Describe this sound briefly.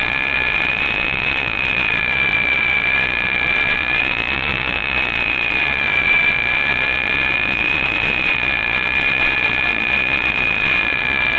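Syma S033G remote-control helicopter's electric motors and rotors running in flight, heard close up through its own onboard camera: a loud, steady high whine that wavers slightly in pitch as it manoeuvres.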